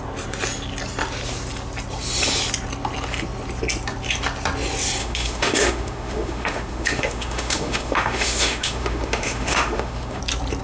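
Close-miked chewing, biting and mouth sounds of two people eating, with scattered sharp clicks of chopsticks against the food containers.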